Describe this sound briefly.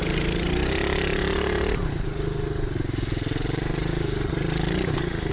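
Dirt bike engine running under the rider, heard close from the helmet camera.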